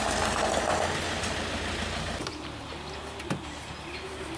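A Peugeot 307 estate car driving slowly over gravel: a low engine rumble with the stones crackling under the tyres. About halfway through this sound drops away abruptly, leaving a quieter background with a single sharp click.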